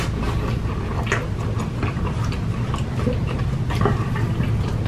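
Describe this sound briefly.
Close-miked chewing of a burger: faint, irregular wet clicks and smacks from the mouth.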